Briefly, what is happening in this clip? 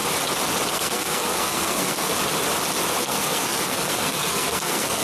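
Steady rain falling, an even hiss with faint scattered drop ticks, unchanging throughout.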